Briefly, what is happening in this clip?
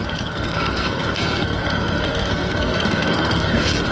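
Boat engine idling steadily at sea, a low hum over wind and water noise, with scattered sharp clicks and knocks.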